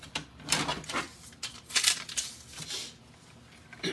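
Hard plastic graded-card slabs being handled: a run of light clacks and rustles as the cases are set down and picked up, with a brief bit of voice near the end.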